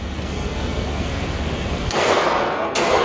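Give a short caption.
Sig P365 pistol fired in two long strings of rapid shots, each shot echoing off the concrete-block walls of an indoor range.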